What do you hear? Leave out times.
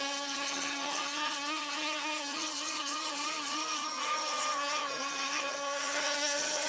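Several gas-powered radio-controlled racing catamarans running flat out together, their small two-stroke engines making a high whine of many overlapping pitches that waver up and down as the boats pass and turn.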